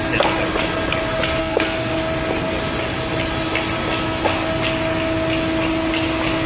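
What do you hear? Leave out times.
Steady motor hum with a constant whine, from the hoist lifting the loaded car platform by cable.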